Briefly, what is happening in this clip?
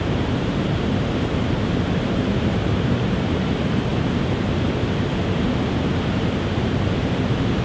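Tiered waterfall spilling over rock ledges: a steady, even rush of falling water.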